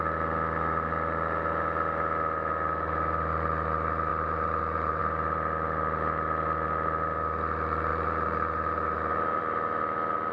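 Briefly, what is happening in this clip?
Powered paraglider's backpack engine and propeller running at a steady cruise throttle: a constant, even drone with a strong high whine.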